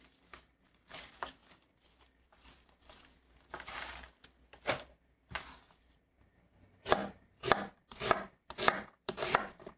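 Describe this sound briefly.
Chef's knife slicing collard greens and onion on an end-grain wooden cutting board.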